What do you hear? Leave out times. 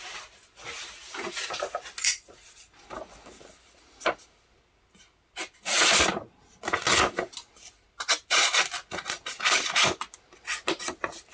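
WESN Allman titanium frame-lock folding knife's S35VN blade slicing through sheets of paper in a string of short rasping cuts with pauses between them.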